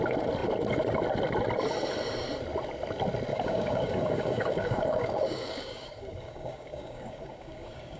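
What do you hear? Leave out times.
Scuba diver's regulator exhaling, heard underwater.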